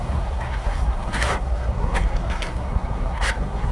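Steady low rumble of a car's cabin, with three brief soft rustles spread through it.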